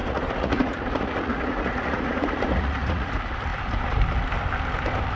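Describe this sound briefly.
Bicycle tyres rolling over loose gravel and dirt: a steady crackling rush made of many small grit clicks, over a low rumble.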